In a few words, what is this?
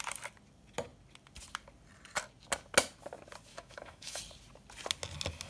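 camera motor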